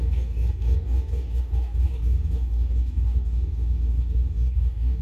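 Supercharged 5.3-litre V8 idling with a low, uneven rumble, the lope of its Comp Thumper cam, through stainless headers and a Flowmaster 40 series exhaust.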